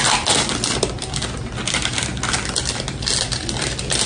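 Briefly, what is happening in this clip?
Plastic wrapper of a refrigerated cookie dough package crinkling and crackling as it is pulled open and handled, a dense run of irregular crackles with a few louder ones.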